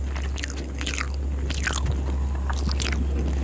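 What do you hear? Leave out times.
Close-miked chewing of chicken liver curry and rice: many sharp, wet mouth clicks and smacks.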